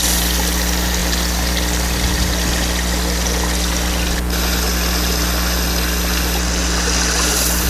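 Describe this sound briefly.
Small stream of running water trickling steadily.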